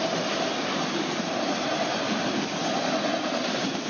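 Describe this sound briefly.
Florida East Coast Railway freight cars rolling past at speed close by.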